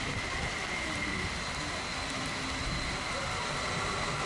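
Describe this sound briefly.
Electric regional train approaching on the line, its running noise growing steadily louder with a steady high whine coming up, over a constant hiss.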